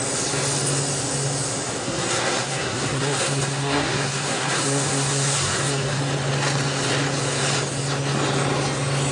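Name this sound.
gas torch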